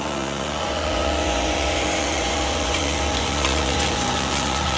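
Dyson V11 Outsize cordless stick vacuum running steadily in auto mode with its motorized brush head on carpet, picking up crushed saltine crackers: a steady motor whine with several held tones over a rushing of air.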